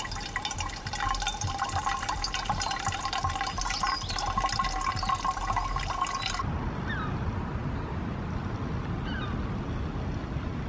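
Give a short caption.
Water pouring and trickling as it is run through a Sawyer squeeze-type water filter, a busy splashing trickle.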